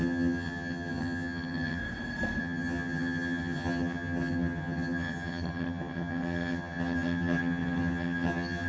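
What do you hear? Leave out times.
A train running, heard as a steady high-pitched whine over a continuous low hum and rumble that holds level throughout.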